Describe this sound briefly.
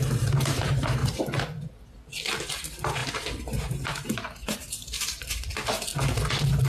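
Hands crushing and crumbling dry, powdery chalk blocks: a dense crackle of crunching and crumbling, broken by a few short pauses.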